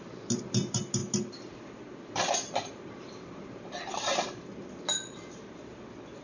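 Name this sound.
kitchen utensil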